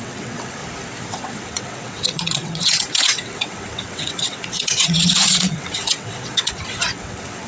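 Small cardboard box being opened by hand: a flap folded back and the inner packing slid out, with rustling, crinkling and scraping of card. The handling comes in clusters, with the longest and loudest scrape a little past the middle.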